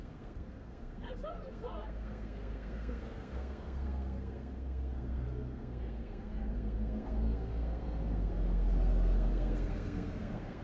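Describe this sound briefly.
City street traffic heard from the pavement.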